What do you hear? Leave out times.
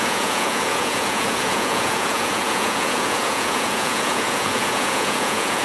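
Stream water rushing over rocks and spilling down a small cascade, a steady white-water noise.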